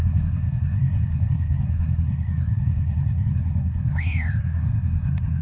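Exhaust of a 1994 Subaru Legacy Turbo's EJ22T turbocharged flat-four idling cold with no revs: a steady, evenly pulsing low burble from the tailpipe. A brief high chirp falls in pitch about four seconds in.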